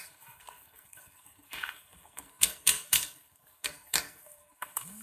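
Irregular clicks and knocks of raw cauliflower florets being tipped into a cooking pot and landing against each other and the pot.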